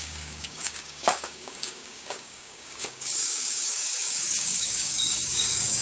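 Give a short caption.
Aerosol can of tire foam spraying in two long hisses.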